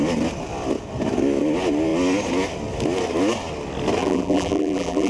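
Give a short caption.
Dirt bike engine revving up and down continuously as it is ridden hard off-road.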